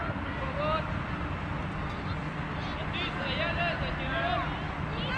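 Children's voices calling and shouting across a football pitch during play, high-pitched and too far off to make out words, over a steady low hum.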